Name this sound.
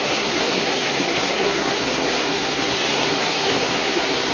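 river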